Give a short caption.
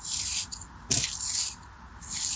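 Kinetic sand being sliced with a thin metal blade.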